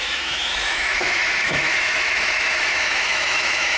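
Acetylene soldering torch burning with a steady hiss as it heats its soldering copper. Two faint clicks come about half a second apart, a little over a second in.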